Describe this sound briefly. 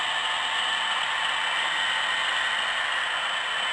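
HO-scale model trains running past: a steady mechanical whir and clatter of locomotive motors, gearing and wheels rolling on the track, with a faint steady high whine.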